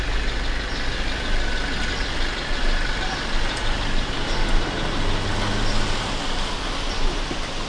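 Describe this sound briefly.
City traffic on a rain-wet street: cars passing with a steady hiss of tyres on wet road and the low rumble of engines.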